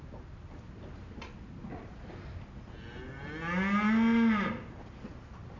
Court-St.-Étienne, Belgique - The cows
We are in a quiet rural farm. Cows are hungry as always. Seeing the farmer, they are asking for food. Many thanks to Didier Ryckbosh, the farmer, to welcome me here.
Court-St.-Étienne, Belgium, 28 October 2015